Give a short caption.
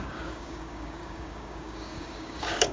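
Round chainsaw file rasping across a chain's cutter tooth in a roller filing guide.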